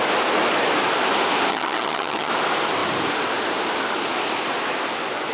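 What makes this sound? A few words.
rushing noise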